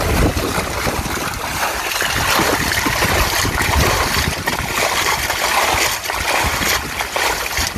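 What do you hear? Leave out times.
Muddy water sloshing and splashing as a steel bowl scoops it out of a shallow pit.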